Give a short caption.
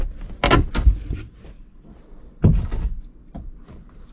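Irregular thunks, knocks and scrapes of sheet metal as the access panel of a Rheem air handler is worked loose and pulled off to open up the evaporator coil.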